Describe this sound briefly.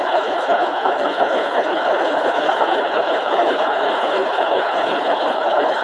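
Home fetal Doppler hissing, with the fast whooshing pulse of a twin's heartbeat at nine weeks six days of pregnancy coming through.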